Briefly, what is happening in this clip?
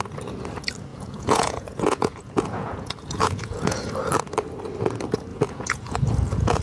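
Close-miked eating: a person biting and chewing, with wet mouth smacks and crunching from small hard bones, in an uneven run of sharp clicks.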